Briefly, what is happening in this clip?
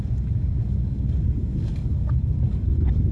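Outdoor ambience: wind rumbling on the microphone.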